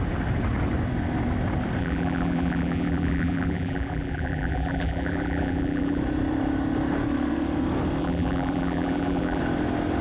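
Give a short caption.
Yamaha XT250's single-cylinder engine running as the motorcycle is ridden, its pitch shifting up and down with the throttle.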